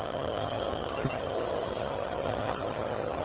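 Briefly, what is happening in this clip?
Steady background hiss.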